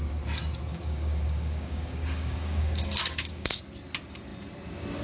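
Metal hand tools clinking in a quick cluster about three seconds in, over a steady low rumble.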